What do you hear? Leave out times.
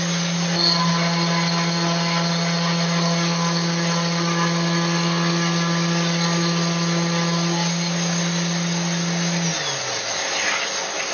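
Sainsmart Genmitsu PROVerXL 4030 V2 desktop CNC router milling a wooden board with an end mill, a dust-extraction hose running beside the cut: a steady motor hum with a high whine over a hiss.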